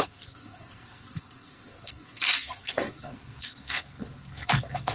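Dry firewood sticks cracking as they are broken by hand into smaller pieces: about six short, sharp cracks, the loudest about two and a half seconds in.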